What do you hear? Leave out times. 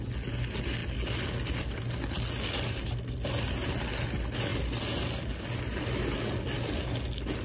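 Tissue paper crinkling and rustling irregularly in bursts of small crackles as a wrapped gift is unwrapped by hand.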